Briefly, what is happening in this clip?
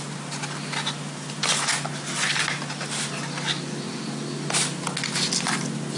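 Cardboard box and paper packaging being handled while a bundled USB cable is lifted out: scattered brief rustles and light knocks, a few at a time, over a steady low hum.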